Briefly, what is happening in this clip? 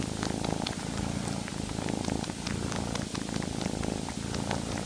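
Kitten purring steadily and faintly, close to the microphone, with small clicks now and then as she kneads and suckles at a fleecy dressing gown.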